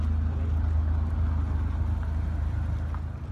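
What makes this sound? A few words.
vehicle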